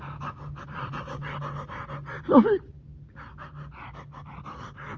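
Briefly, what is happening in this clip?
A man breathing hard in rapid, ragged gasps, broken by a few short voiced sobs.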